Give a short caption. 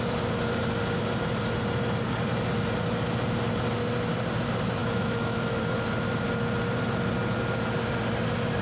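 Case 650M WT crawler dozer's diesel engine running steadily as it works.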